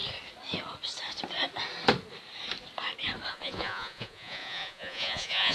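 A child whispering throughout, with sharp knocks in between; the loudest comes about two seconds in.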